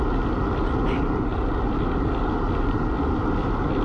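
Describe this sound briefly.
Wind rushing over the microphone of a bike-mounted action camera on a road bike at speed, a loud steady rush mixed with tyre noise on asphalt.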